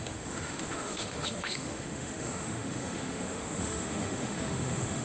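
Steady outdoor background noise: an even rushing haze with a constant high-pitched whine above it and a few faint ticks.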